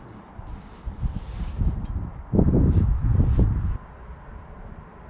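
A black pet cat right at the microphone: a loud low rumble that starts and stops abruptly, lasting about a second and a half midway through, with fainter sounds before it.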